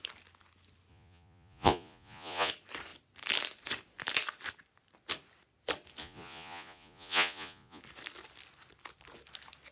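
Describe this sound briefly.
Hands squeezing, poking and stretching glossy slime, giving an irregular string of sharp sticky pops and crackles, some single loud clicks, others in quick clusters.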